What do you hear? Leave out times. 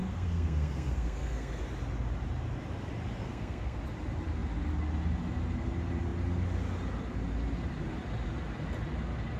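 Street traffic, with cars driving past on the road.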